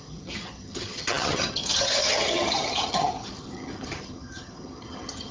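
Water running from a kitchen tap for about two seconds, filling a cup, starting with a knock and ending with a click as it is turned off.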